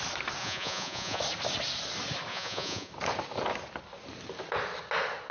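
A cloth wiping chalk off a chalkboard: a run of rubbing, scrubbing strokes.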